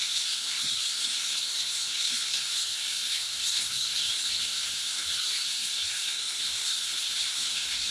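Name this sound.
rain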